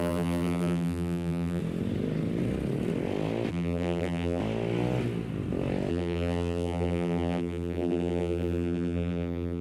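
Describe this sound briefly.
An engine running.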